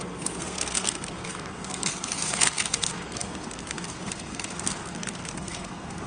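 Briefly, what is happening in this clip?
Brown paper bag and paper wrapping crinkled and rustled by hand as it is opened.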